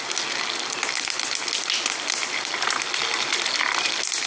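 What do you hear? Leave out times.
Sliced potatoes frying in hot oil in a cast-iron pan.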